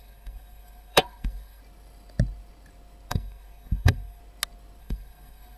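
Computer mouse and keyboard clicking irregularly, about ten sharp clicks of uneven loudness, over a faint steady hum.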